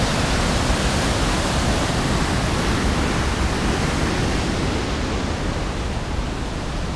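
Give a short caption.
Steady rushing noise of falling water from a waterfall.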